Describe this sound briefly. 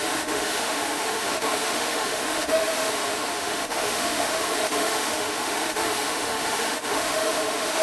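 Drum carder running, its large drum turning at a steady speed.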